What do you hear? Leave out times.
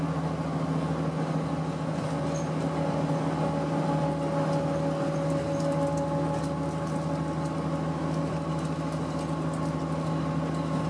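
Cummins ISL diesel engine of a 2006 Orion VII city bus running under way, heard from inside the passenger cabin.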